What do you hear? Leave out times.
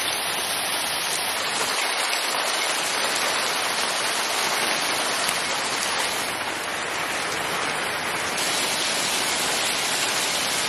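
Hailstorm: hail and heavy rain falling in a steady, even downpour.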